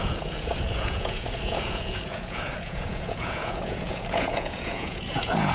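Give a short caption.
A cyclocross bike raced over a bumpy course, rattling and clattering with many small knocks.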